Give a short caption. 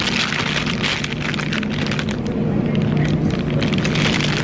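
Close handling noise: a plastic produce bag of oranges crinkles and rustles right against the microphone.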